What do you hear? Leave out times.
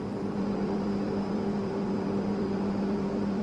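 Steady low electrical hum.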